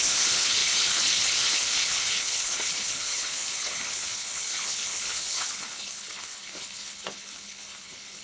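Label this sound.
frying food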